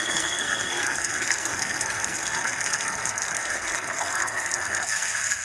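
Stream of water from a hand pump's spout splashing steadily into a plastic bucket as it fills, fading out near the end.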